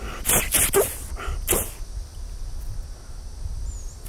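Four short, sharp clicks within the first two seconds, then a faint steady high hiss with a single brief high chirp near the end.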